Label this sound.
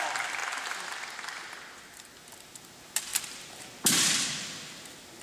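drill rifle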